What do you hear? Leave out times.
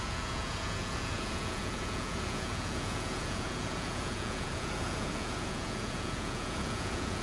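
Tour helicopter's rotor and turbine engine running steadily in cruise, heard from inside the cabin: a deep, even drone with faint steady whining tones above it.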